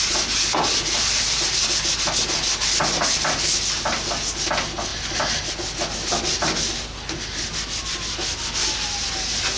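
A cloth rag rubbing over a cast-iron bandsaw table in repeated, uneven strokes, wiping off Boeshield T-9 rust remover that has loosened the rust. A single sharper knock comes about half a second in.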